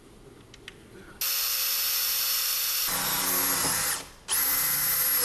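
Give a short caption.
Cordless drill run in two bursts at the wall.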